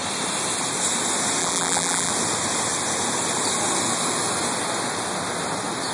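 Steady rushing wash of floodwater on a street, swelling a little around the middle.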